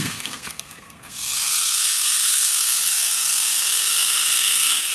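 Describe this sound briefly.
Makita cordless angle grinder fitted with a chainsaw bar-and-chain attachment, running and cutting through a log with a steady high-pitched rasp.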